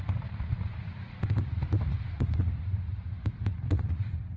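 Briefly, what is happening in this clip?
Aerial fireworks shells bursting in an irregular rapid series of sharp bangs over a steady low rumble of overlapping booms.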